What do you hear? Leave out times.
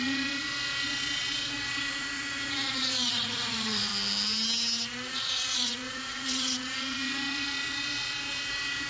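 Dremel rotary tool on a flex-shaft attachment running with a small cutting wheel, cleaning up a cut in a plastic scope cap. The steady high-pitched whine sags in pitch several times as the wheel bears into the plastic, with a scratchy grinding over it.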